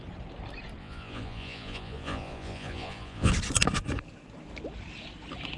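A small hooked fish splashing at the water's surface as it is reeled in toward the bank: a short burst of splashes about three and a half seconds in, lasting under a second, over a faint steady background.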